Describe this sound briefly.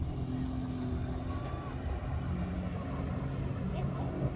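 Jet ski engine running out on the water, its pitch shifting up and down as it speeds across, with people's voices in the background.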